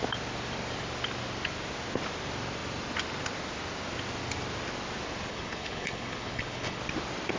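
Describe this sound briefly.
Scattered clicks and clinks of metal engine parts (pistons, wrist pins, connecting rods) being handled and set down on a metal workbench during piston-to-rod assembly, some with a short ring.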